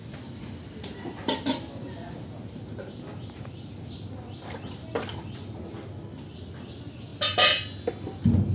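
Scattered sharp clinks and knocks, the loudest pair near the end, with a low thud about eight seconds in, over a faint steady outdoor background.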